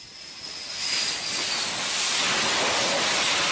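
Jet fighter's engines close by over a carrier flight deck: a high turbine whine fades out while a broad, loud rush of jet noise builds about half a second in and holds through the rest.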